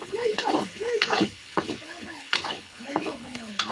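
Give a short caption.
Fish pieces sizzling in hot oil in an iron kadhai while a long steel ladle stirs them, scraping and knocking against the pan over and over.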